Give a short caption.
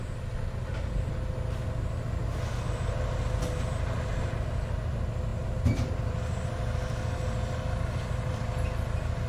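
Heavy earthmoving machinery on a building site running steadily with a low engine rumble and a steady hum, broken by a few sharp knocks.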